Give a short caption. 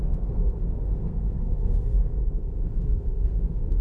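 Road and tyre rumble inside the cabin of a Tesla Model 3 electric car.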